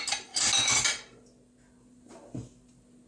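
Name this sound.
kitchen tap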